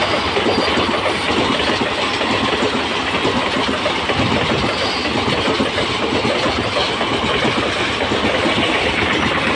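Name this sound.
passenger train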